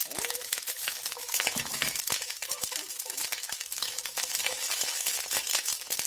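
Whole garlic cloves frying in hot oil in a pan: a steady, dense sizzling crackle.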